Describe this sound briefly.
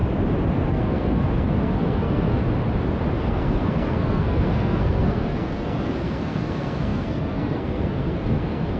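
Ocean surf breaking steadily on a sandy beach, with wind buffeting the microphone.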